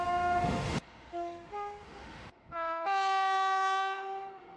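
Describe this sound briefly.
A rapid succession of British two-tone train horns from several different trains, a dozen or more short blasts, mostly high-low pairs, each clip cut off sharply into the next.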